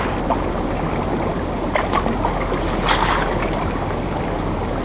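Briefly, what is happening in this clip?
Rushing water of a large river's current, a steady hiss-like rush.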